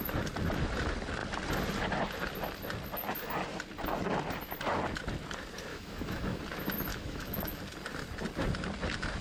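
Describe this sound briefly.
Mountain bike riding down a dirt singletrack, picked up by a camera on the bike or rider: tyres rolling over dirt, leaves and stones, with a steady stream of irregular clicks and knocks from the chain and frame rattling over bumps.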